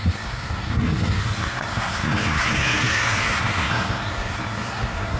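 Wind buffeting the microphone, with a vehicle's tyres hissing past on the slushy road close by, swelling and fading about two to four seconds in.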